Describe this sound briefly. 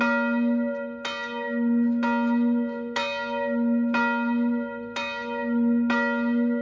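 Large bronze church bell, cast in 1972, swinging in full and tolling for its daily noon ringing.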